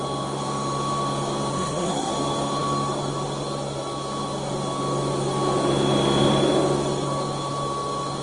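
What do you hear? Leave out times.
Vintage Royal 608 commercial upright vacuum cleaner's 4.5-amp motor running on shag carpet.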